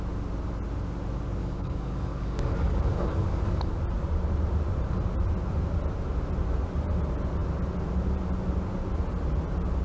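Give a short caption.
Steady low rumble and hum inside a Stadler Variobahn tram, with several steady tones over the rumble.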